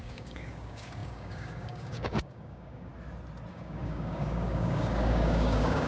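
A passing road vehicle, its noise swelling and then easing about four and a half to five and a half seconds in, over a low rumble, with one sharp knock about two seconds in.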